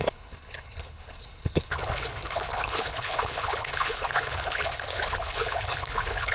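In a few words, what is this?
spring water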